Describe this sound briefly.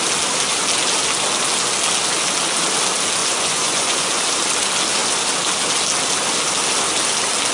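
Steady rain falling, an even hiss with faint scattered ticks of drops.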